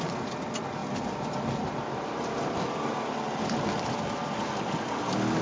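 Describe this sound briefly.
C6 Corvette's V8 engine pulling hard and easing off through an autocross course.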